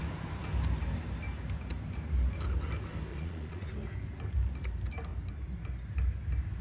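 A baby monkey chewing and smacking on a tangerine segment: small irregular clicks, several a second, over a low rumble.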